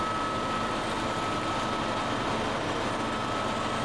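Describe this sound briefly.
Snack production line running: steady machinery noise from the belt dryer and conveyors, with a constant high whine that drops out briefly now and then.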